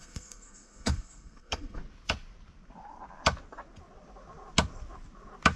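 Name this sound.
chopping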